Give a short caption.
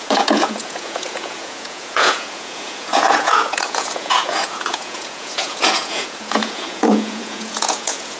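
Kinder Surprise chocolate egg being unwrapped by hand: irregular crinkling of its foil wrapper, with scattered small clicks and taps as the egg and plastic toy capsules are handled.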